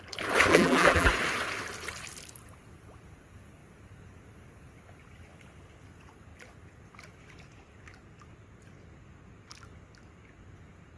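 A person plunging headfirst into a lake: one loud splash about half a second in that fades over the next two seconds, then only faint water sounds with a few small ticks.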